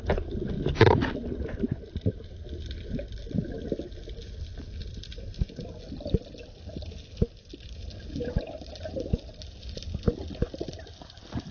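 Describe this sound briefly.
Water heard underwater.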